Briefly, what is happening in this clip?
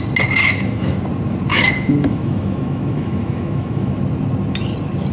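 A metal spoon clinking and scraping against a jar and a bowl while scooping out cream cheese. There are a few sharp clinks with a short ring.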